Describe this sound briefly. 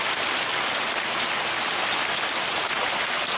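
Steady rain falling: an even, bright hiss dotted with many small ticks of single drops.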